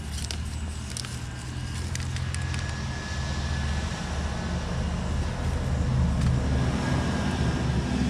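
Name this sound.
window screens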